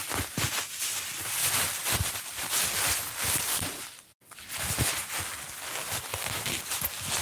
Cloth - rustle - heavy - snap - clothespin
Cloth movements with occasionnal clothespin (hanging laundry outside)